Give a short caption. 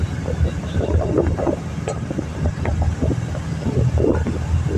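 Van engine and road noise inside the cab while driving at highway speed, a steady low rumble.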